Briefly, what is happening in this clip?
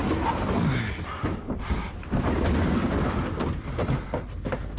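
Scrap metal clanking and banging: a long run of irregular metal crashes, clatters and thuds, with a low rumble underneath.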